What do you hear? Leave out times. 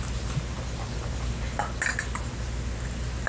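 A rabbit nosing and eating from a ceramic egg-tray dish among hard plastic toy eggs, knocking them into a few scattered clinks and knocks.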